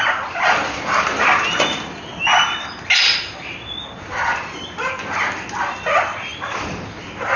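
Parrots calling: many short calls in irregular succession, with one louder, shriller call about three seconds in.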